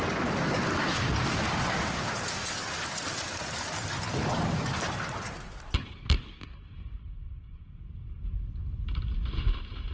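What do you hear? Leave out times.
A 400-foot steel smokestack crashes to the ground close by in a long, loud rumbling crash, with debris pattering down and splashing into puddles.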